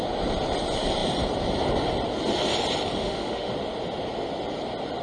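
Sea surf breaking and washing over a rocky ledge, with wind rumbling on the microphone. It is a steady rush of water, surging slightly louder about two seconds in.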